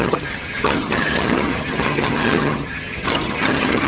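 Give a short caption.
Mountain bike rolling fast down a dirt and rocky trail: a steady rush of tyres on dirt and loose stones, with frequent clicks and knocks as the bike rattles over bumps and rocks.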